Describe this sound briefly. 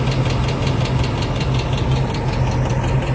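2007 Ford F-150's 5.4L three-valve Triton V8 running with a steady, rapid tick over the engine hum: the sign of a bad roller rocker arm, as the mechanic diagnosed.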